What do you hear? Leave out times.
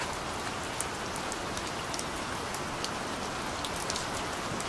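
Steady rain falling, a constant hiss with scattered sharp drop ticks.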